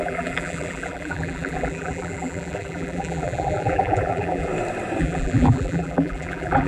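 Muffled underwater sound picked up through an action camera's waterproof housing: a steady rush of water noise that swells briefly midway, then a few dull thumps in the last few seconds.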